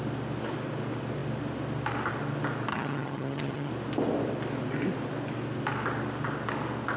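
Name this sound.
table tennis ball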